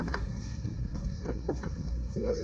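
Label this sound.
salt shaker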